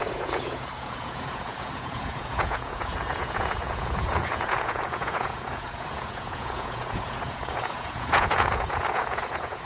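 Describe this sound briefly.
Street traffic heard from high above, a steady low rumble of passing vehicles.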